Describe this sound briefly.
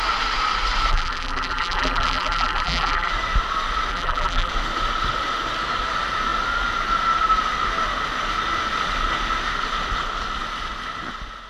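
A ride down a water slide, heard from the rider: a steady rush of water and sliding over a low rumble, with a held ringing tone.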